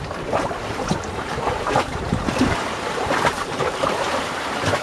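Small waves slapping and sloshing against the hull of a moored motor boat lying alongside a harbour wall, with wind buffeting the microphone.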